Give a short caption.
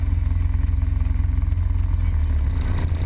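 Harley-Davidson Road Glide Custom's V-twin engine running steadily at highway cruising speed, under heavy low wind rumble on the bike-mounted microphone.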